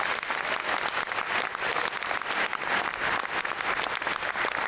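Audience applauding, a dense patter of hand claps with a few sharp single claps standing out.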